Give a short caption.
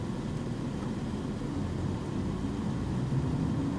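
Onboard running sound of a KC-UA460HSN one-step city bus with Fuji Heavy Industries 7E body: a steady diesel rumble with road noise.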